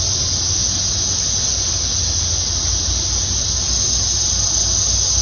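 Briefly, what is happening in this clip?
Steady, high-pitched drone of a forest insect chorus, with a low rumble beneath it.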